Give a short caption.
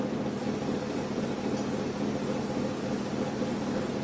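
Rooftop air-handling unit (fan or air conditioner) running with a steady, even hum over a whooshing hiss.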